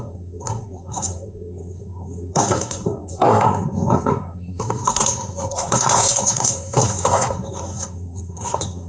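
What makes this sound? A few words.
keyboard parts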